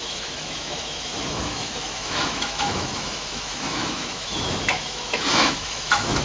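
Steady hiss of steam rising through the perforated base of a clay steaming pot from water boiling below. A few faint, brief handling sounds come through as pieces of rice dough are set in.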